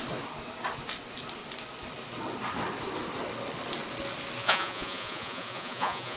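Robotic arc-welding torch hissing and crackling as it welds a steel car door frame in its jig, with a few sharp clicks scattered through: a quick cluster about half a second in and single ones later, the sharpest just under four and a half seconds in.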